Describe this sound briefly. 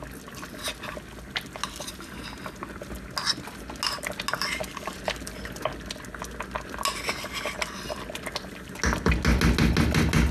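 Metal spoon clinking and scraping against a bowl and a cooking pot as soft ghee is spooned into a pot of carrot pudding. Scattered single clinks.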